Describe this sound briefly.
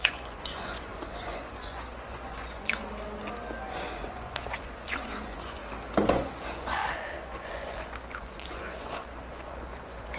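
Two people eating chowmein noodles and momos with their hands: close-up chewing, biting and mouth sounds.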